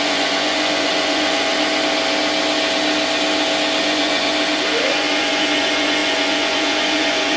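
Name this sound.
lathe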